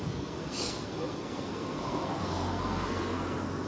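Steady rushing noise of water pouring through a river weir's sluice gates, with a brief hiss about a second in and a low hum swelling in the second half.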